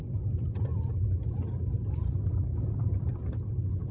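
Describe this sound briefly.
Car driving along an unpaved road, a steady low rumble of engine and tyres.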